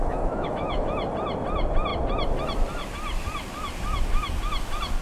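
Geese honking in a rapid, even series of short calls, about three a second, over a low rumbling noise; the sound cuts off suddenly near the end.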